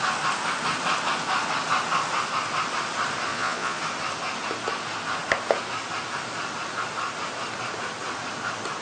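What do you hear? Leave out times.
Several model trains running around a model railway layout: a steady whirring clatter of small motors and wheels on the track.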